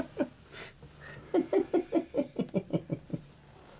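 A man laughing: a few short laughs at first, then, about one and a half seconds in, a quick run of about a dozen ha-ha pulses that fade off.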